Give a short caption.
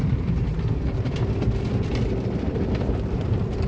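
Automatic soft-cloth car wash heard from inside the car's cabin: a steady low rumble of the wash machinery.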